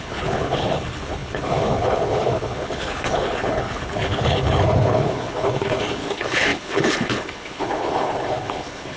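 A felt-tip marker drawing on crumpled paper-bag paper: soft, faint scratching in short stretches of strokes, with a few light ticks. Two sharper rustles or taps come about two-thirds of the way through.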